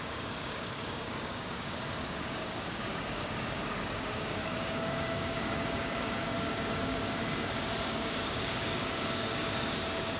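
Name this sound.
fire pump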